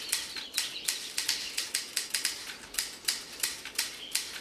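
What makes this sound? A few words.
typewriter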